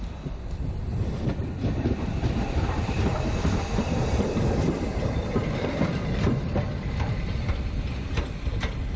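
LMS Black Five steam locomotive 45212 and its train passing close by at speed. A heavy rumble of wheels on rail swells to its loudest as the engine and tender go past mid-way, with sharp clicks from the wheels on the track.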